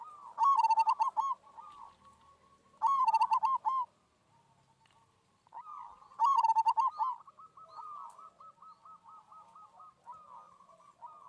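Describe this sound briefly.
Zebra dove (perkutut) singing.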